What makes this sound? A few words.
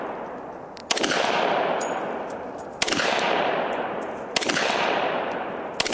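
pistol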